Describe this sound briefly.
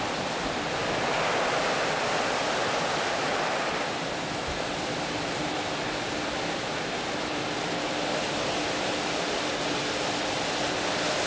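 Automatic rollover car wash running.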